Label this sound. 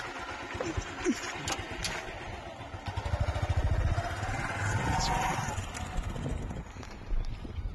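motorcycle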